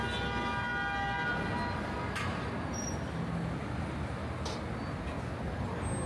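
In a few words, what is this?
car horn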